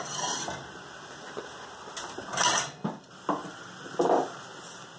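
A few separate knocks and clatters of cookware being handled at a gas stove, the sharpest about two and a half seconds in, with quieter bumps after it.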